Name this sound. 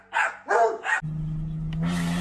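dog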